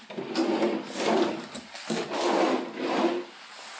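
Kitchen drawers being pulled open and pushed shut one after another: about four sliding rubs in a row, each lasting around half a second.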